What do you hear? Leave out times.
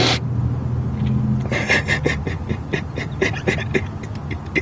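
A distressed man breathing heavily.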